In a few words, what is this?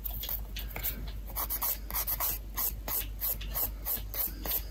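nail file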